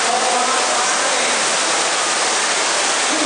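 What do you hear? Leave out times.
FlowRider sheet-wave machine, a thin sheet of water pumped at speed up and over the ride surface, making a steady, loud rush like a waterfall.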